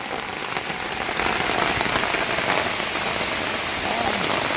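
Heavy rain falling steadily, heard from under an umbrella.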